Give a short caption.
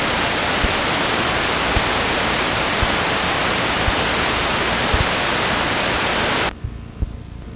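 Loud, even static hiss of a blank video signal (snow), with faint low thumps now and then.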